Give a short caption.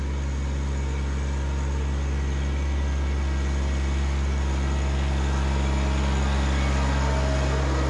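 John Deere 1023E sub-compact tractor's three-cylinder diesel engine running steadily under work.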